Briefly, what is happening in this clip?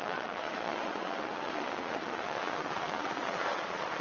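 Loud, steady rushing noise of wind and machinery on the deck of a ship underway at sea, with no clear single event standing out.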